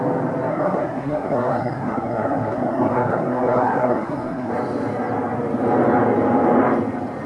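Boeing 777 twin-engine jet airliner passing overhead at altitude: a continuous jet engine rumble with a steady drone in it. It swells about halfway through, is loudest near the end, then eases off.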